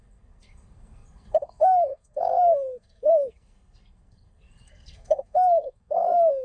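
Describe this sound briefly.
Male spotted dove cooing.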